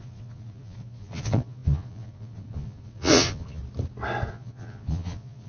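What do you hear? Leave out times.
Gloved hands handling and pressing a small plastic pouch cell on paper.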